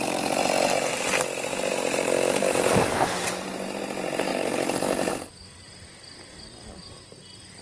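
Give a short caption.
Two-stroke gas chainsaw cutting into the base of a large tree, the engine running under load in the wood.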